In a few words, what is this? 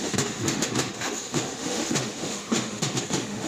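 clacking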